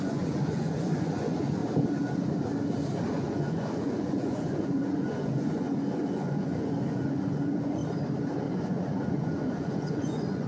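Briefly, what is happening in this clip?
A ferry's engines running with a steady low drone and a faint steady hum on top, as the ferry moves slowly into its slip.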